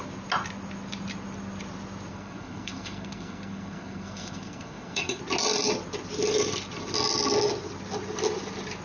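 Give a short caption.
Small plastic toy tanks and ships being handled and pulled from a plastic blister pack, clattering and crackling.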